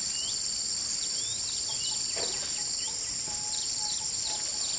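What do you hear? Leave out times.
Insects trilling steadily in two high, unbroken tones.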